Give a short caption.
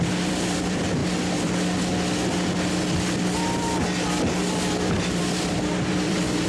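Motorboat engine running at a steady pitch while under way, over the hiss of water and wind rushing past the boat.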